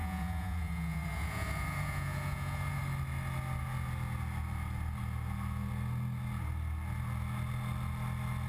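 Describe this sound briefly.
2009 Yamaha R1's crossplane inline-four running hard on track, heard from the rider's seat under a rush of wind.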